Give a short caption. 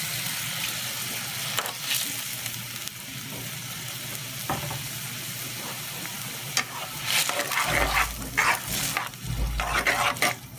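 Tuway clams cooking in a wok of bubbling sauce.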